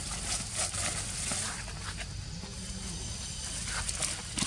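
Young macaques scampering and scuffling through leafy undergrowth: irregular rustling and crackling of leaves and twigs under their feet and bodies, over a steady low rumble.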